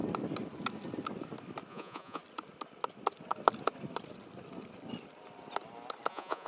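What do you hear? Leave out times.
Hand tool digging into an earth bank: irregular sharp clicks and knocks of metal striking soil and small stones.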